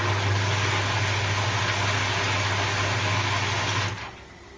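Arçelik 8120 PMG washing machine in its rinse cycle: a burst of rushing water over a steady low electrical hum, switching on abruptly and cutting off about four seconds later, as the machine briefly takes in or moves water.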